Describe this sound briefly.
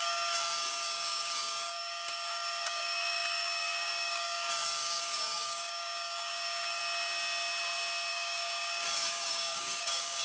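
Table saw running and ripping a plywood panel into strips: a steady motor-and-blade whine, with the cutting noise growing louder in stretches as the sheet is fed through.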